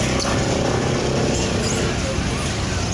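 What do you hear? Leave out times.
A few short, high-pitched animal squeaks scattered through.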